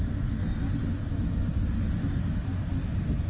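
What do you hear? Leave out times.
Wind buffeting the camera's microphone: a loud, continuous low rumble that swells and dips.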